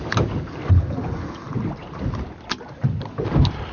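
Sea water slapping and lapping against the hull of an anchored small fishing boat, with wind on the microphone. A few sharp clicks and knocks come through, the sharpest nearly three seconds in.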